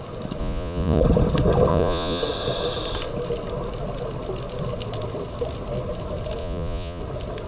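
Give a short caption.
A scuba diver breathing through a regulator underwater: a rumble of exhaled bubbles.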